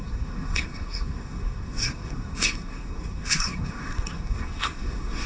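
Heddon Super Spook Jr topwater lure twitched across calm water, giving short irregular ticks and splashy clicks about every half second to second, with a sharper one late on. A brief wavering chirp sounds near the end.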